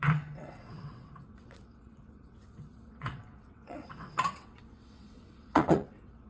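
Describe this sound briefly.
Irregular metallic clinks and taps of a hand tool and hands working on a brass tee fitting on copper water-heater piping. About a dozen sharp knocks come at uneven gaps.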